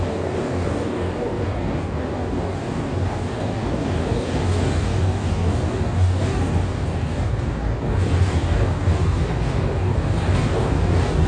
Sound effects > Vehicles
Train passing Over Bridge 2
Train passes overhead. Recorded from under a concrete bridge.
bridge, locomotive, rail, railroad, railway, train